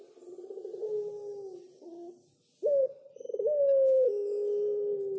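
Caged derkuku (collared dove) cooing: two long, low coos, the second louder and starting about two and a half seconds in.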